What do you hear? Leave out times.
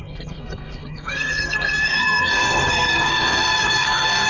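A steady high tone, two pitches held together with no wavering.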